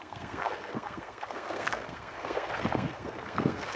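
Wind buffeting the microphone over a shallow river running across rocks, with irregular crackles, growing louder about a second in.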